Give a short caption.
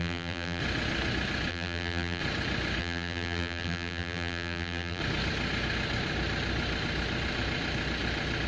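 Car engine idling steadily, heard from inside the car's cabin.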